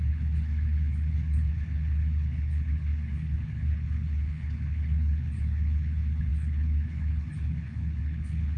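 Steady rain falling on forest trees, over a constant low rumble, with faint short high chirps now and then.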